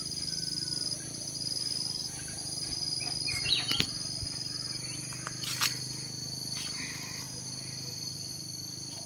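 A steady, high-pitched insect chorus of several unbroken overlapping trills, with a low steady hum beneath it. A few sharp clicks come around the middle.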